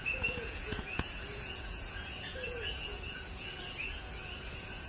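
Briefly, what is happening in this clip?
Rainforest insect chorus.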